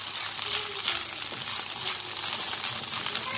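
Fried rice sizzling in a nonstick pan while a spatula stirs and turns it, with repeated short scraping strokes over a steady hiss.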